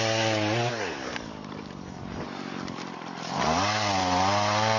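Two-stroke chainsaw revved up, dropping back to idle about a second in, then opened up again about three and a half seconds in to saw through fallen birch trunks, its pitch sagging under the load of the cut.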